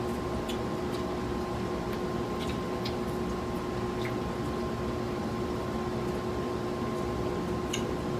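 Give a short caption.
Eating sounds: scattered small clicks and squishes of fried chicken being pulled off the bone by hand and chewed, over a steady hum with a few constant tones.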